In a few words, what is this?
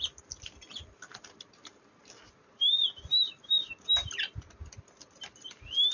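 budgerigar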